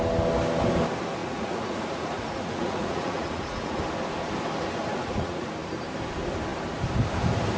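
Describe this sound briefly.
Wind buffeting the microphone over steady outdoor noise.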